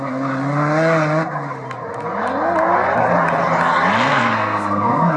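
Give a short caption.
Drift cars sliding with tyres squealing, their engines revving up and down over and over as the throttle is worked.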